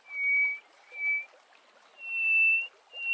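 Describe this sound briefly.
Greater hoopoe-lark singing.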